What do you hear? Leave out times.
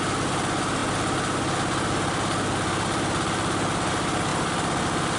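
18 HP diesel engine of a multi-blade plastic-and-paper grinder running steadily, a loud, even drone with no let-up.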